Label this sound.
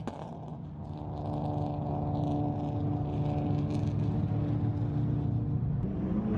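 car exhaust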